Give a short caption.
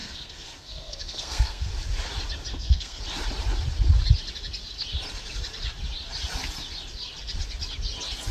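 Birds chirping in a steady, fairly quiet outdoor background, with occasional low rumbles.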